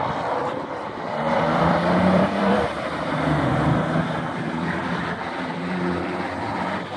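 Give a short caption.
Detroit Diesel 6V-92 two-stroke V6 diesel in a 1977 Ford L9000 tractor, pulling away under load.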